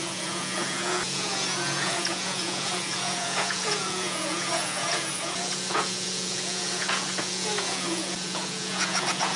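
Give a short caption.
Steady workshop hum with a few sharp knocks of wood being handled.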